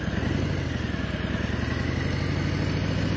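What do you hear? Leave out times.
A cruiser motorcycle's engine running steadily, with an even, low, pulsing beat.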